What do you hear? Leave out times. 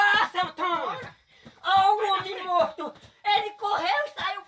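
Men's voices yelling and exclaiming without clear words.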